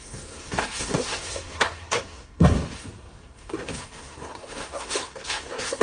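Rustling and scraping of iMac packaging (protective sleeve, cardboard and foam inserts) as the computer is lifted out of its box, with a heavy thump about two seconds in and another near the end.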